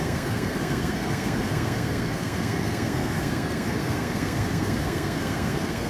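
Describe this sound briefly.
Waterfall rushing.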